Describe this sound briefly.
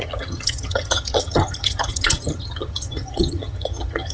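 Close-miked chewing of fufu and leafy vegetable soup, with wet mouth sounds and many sharp, irregular lip smacks and clicks.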